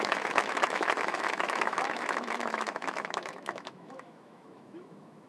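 Stadium crowd applauding, with some voices among it; the clapping dies away about three and a half seconds in, leaving a quiet hush.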